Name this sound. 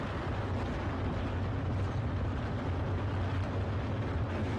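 race car engines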